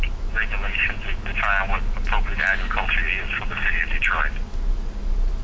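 A person speaking over a telephone line, the voice thin and narrow, stopping about four seconds in, with a low steady hum underneath.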